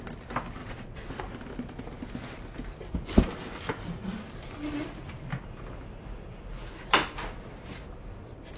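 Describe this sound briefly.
A cardboard monitor box being opened and unpacked: scattered knocks, scrapes and rustles of cardboard flaps and packing, with a few louder thumps.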